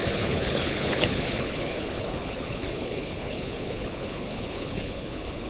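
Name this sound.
rushing water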